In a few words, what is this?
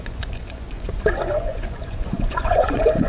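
underwater water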